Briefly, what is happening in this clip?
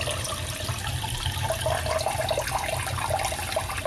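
A creek flowing: a steady babble of running water that swells and eases a little.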